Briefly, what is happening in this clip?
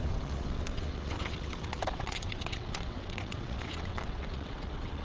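Low, steady hum of a motor vehicle engine running, under rustling noise.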